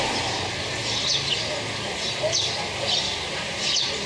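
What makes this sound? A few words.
bird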